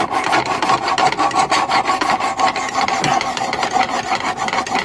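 Steel hand file rasping in quick back-and-forth strokes across a hardened, tempered knife blade made from a lawn mower blade, cutting the edge bevel in a filing jig. The filing stops near the end.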